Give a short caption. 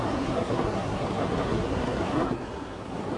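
Steady background noise of a large shopping-centre hall: a constant hiss-like wash of sound.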